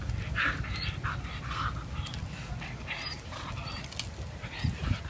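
Bull terrier gnawing and tugging at an exposed tree root, with a string of short breathy noises from the dog and a few sharp clicks.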